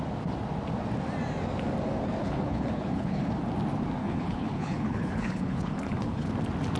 Greenlake Park, Seattle Washington
Part twoof a soundwalk on July 18th, 2010 for World Listening Day in Greenlake Park in Seattle Washington.